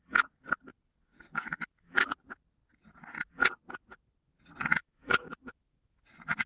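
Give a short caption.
Small coloured balls scooped one at a time out of cups with a wooden spoon and tipped into a wooden bowl.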